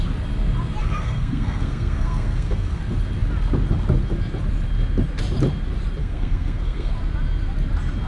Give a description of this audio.
in the Park, Traffic sound, Children's play area, Construction sound